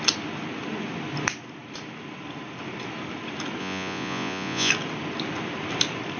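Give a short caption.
Crisp fried maida papdi (namkeen mathri) being handled and snapped apart by hand, a few sharp cracks over a steady background hiss.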